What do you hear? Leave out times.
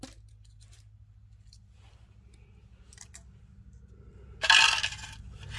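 A few faint metallic clicks as the Holeshot Arms Nitro rimfire benchrest action is handled at the breech.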